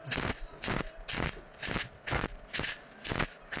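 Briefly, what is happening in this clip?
Electric arc welding on steel square tube.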